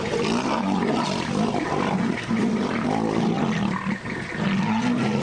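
Lions growling in a fight: a loud, deep, continuous growl with a short break about three and a half seconds in.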